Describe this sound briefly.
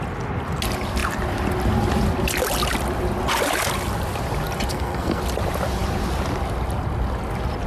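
Steady rush of a shallow river run.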